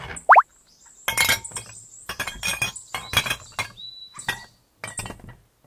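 A short, loud rising squeak about half a second in, then a run of light clinks and clatters as small glass bottles knock together on a wooden drinks trolley, some with a brief high ring.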